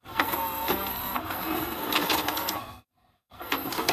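A small machine mechanism whirring and clicking, with a thin high whine over it. It cuts out about three seconds in and then starts again.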